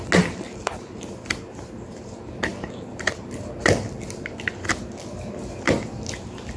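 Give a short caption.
Shetland sheepdog gnawing on a cow horn: irregular sharp cracks and scrapes of teeth on hard horn.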